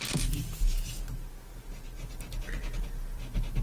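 A short, sharp clatter of a drawing tool set down on a hard tabletop at the start. Later, faint scratchy rubbing of a paper blending stump (tortillon) smudging graphite shading on a paper tile.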